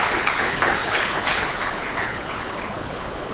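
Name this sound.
audience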